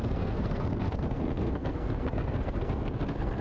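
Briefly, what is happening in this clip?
Wind buffeting a GoPro microphone aboard a jet boat running at speed, with the boat's engine and rushing water blended into one loud, steady rush.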